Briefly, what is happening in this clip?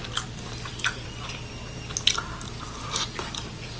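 Close-miked eating of fried chicken and french fries: irregular crunching, chewing and wet mouth clicks, over a faint steady low hum.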